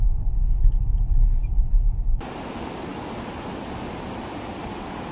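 Low road and engine rumble inside the cabin of a Mahindra Scorpio N SUV driving a rough mountain road, then an abrupt cut about two seconds in to the steady, even rush of water from the nearby waterfall.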